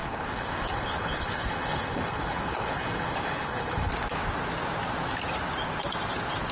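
Scattered light clicks and taps as a hand works the choke linkage rod and its connection inside an open inverter generator; the sharpest click comes about halfway through. Faint high bird chirps twice in the background.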